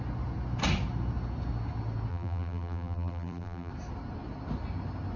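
Hakone Tozan Railway 2000-series electric train standing at the platform, its equipment giving a steady low hum that cuts out about three seconds in. A sudden short hiss about half a second in is the loudest moment.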